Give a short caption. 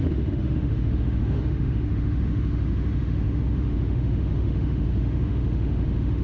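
Aprilia RSV4 Factory's V4 engine running at fairly steady revs while riding.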